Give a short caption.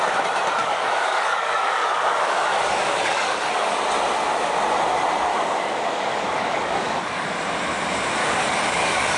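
Trains passing at speed: first a rake of maroon passenger coaches rushing by with wheels clattering over the rail joints.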